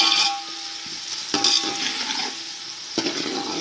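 A spoon stirring a thick yogurt and spice paste in a metal pot, scraping around the pot in three sweeps, each with a faint ringing from the metal.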